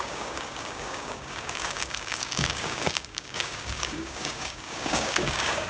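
Plastic bubble wrap crinkling and rustling as it is handled and unwrapped, with a steady run of small crackles.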